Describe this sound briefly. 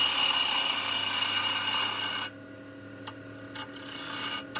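Wood lathe running steadily while a hand-held turning tool cuts a spinning glued-up wooden vase blank: a scraping rasp that comes in passes, stopping and starting several times as the tool lifts off. Some passes carry a whistling tone that rises in pitch.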